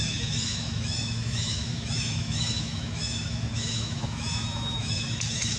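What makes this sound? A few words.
animal call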